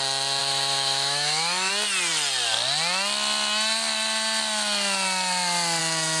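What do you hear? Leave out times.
Stihl chainsaw cutting through an oak log.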